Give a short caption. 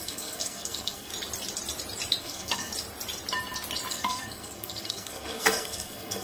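Hot oil crackling and sizzling as chicken 65 pieces deep-fry in a steel kadai, with a few sharp knocks.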